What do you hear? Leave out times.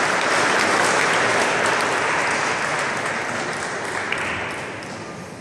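Congregation applauding.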